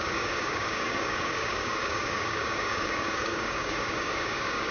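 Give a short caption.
Steady, even hiss with a faint hum underneath, unchanging throughout and without distinct events.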